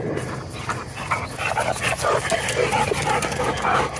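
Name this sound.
dog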